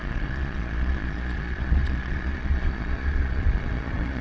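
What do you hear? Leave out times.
Honda MSX motorcycle's single-cylinder engine running at a steady cruise, under heavy wind rumble on the bike-mounted camera's microphone.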